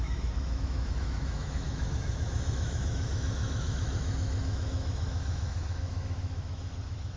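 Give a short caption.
Amtrak diesel passenger locomotive passing close by, its low engine rumble swelling to a peak and fading as bilevel passenger cars roll past.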